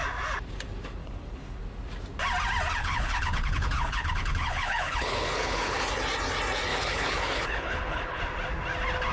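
A cold 6.6-litre LBZ Duramax V8 diesel being cranked in deep cold and failing to start, heard as several short clips cut together. The loudest stretch, from about two and a half seconds in to just past halfway, is a deep, fast, even pulsing.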